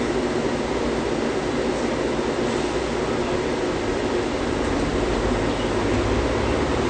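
Inside a MAZ-103.485 city bus: the engine idles with a steady drone, then revs up over the last few seconds as the bus pulls away.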